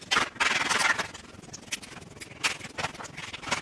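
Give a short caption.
Gingerbread house being broken apart by hand: irregular bursts of cracking and crunching gingerbread, with pieces rubbing and scraping against each other and the baking tray.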